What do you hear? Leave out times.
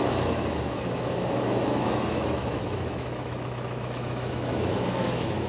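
Truck engine running with a steady low drone.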